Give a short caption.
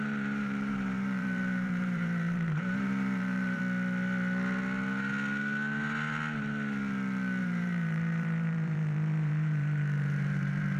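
Motorcycle engine under way.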